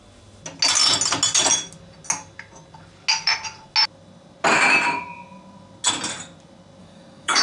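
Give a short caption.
Dishes and metal cutlery clinking and knocking as kitchenware is handled and put away: a run of separate sharp clinks, a few of them ringing briefly.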